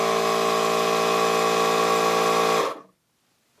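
Milwaukee cordless tyre inflator's compressor running steadily to pump up a bicycle tyre, then cutting off abruptly about three seconds in as it reaches its 22 psi preset and shuts off automatically.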